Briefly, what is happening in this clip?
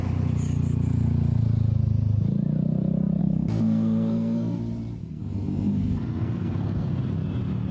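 Motorcycles and scooters passing one after another, engines accelerating and changing pitch as they rev and shift. The engine note switches abruptly several times as one pass gives way to the next.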